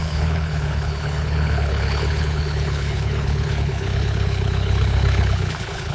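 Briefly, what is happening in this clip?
Off-road 4x4 pickup's engine running under load as it pushes through tall grass, revving up and easing off in steps.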